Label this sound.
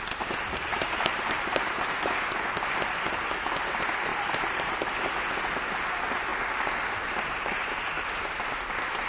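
applause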